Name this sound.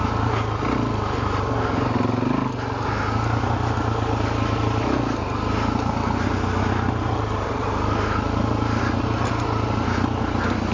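motorcycle engine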